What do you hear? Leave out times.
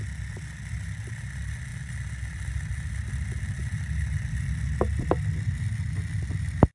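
Small electric motor of a miniature model wet grinder running steadily, turning its grinding stone in a steel drum with rice inside: a constant high whine over a low hum.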